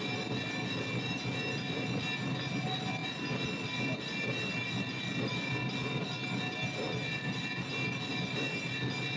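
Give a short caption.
Brass temple bells rung continuously for the aarti: a dense, unbroken metallic clanging with several steady ringing tones held over it.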